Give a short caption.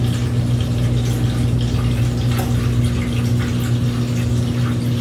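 Hava mini portable countertop dishwasher starting its cycle and filling with water: a steady low hum from its running pump, with faint water noise.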